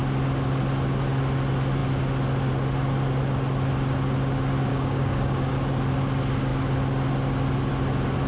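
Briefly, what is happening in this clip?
Cessna 180's six-cylinder Continental O-470 engine and propeller droning steadily in flight on the landing approach.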